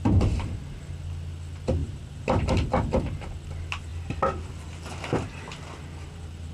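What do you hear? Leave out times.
A wooden board knocking and scraping as it is pressed into soil to mark seed rows.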